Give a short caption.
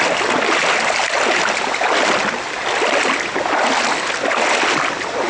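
Shallow stream babbling over rocks and stones: a steady rush of running water with constant small splashes that rise and fall from moment to moment.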